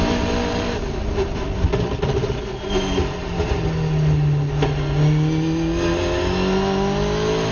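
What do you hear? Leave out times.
Caterham Seven race car's tuned 2.0-litre Ford Duratec four-cylinder engine at full racing pace.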